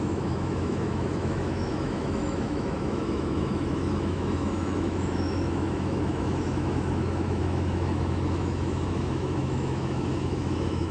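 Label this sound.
road milling machine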